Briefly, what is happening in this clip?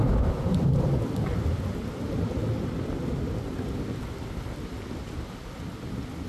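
Heavy rain pouring steadily.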